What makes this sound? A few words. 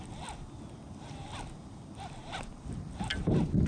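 fishing reel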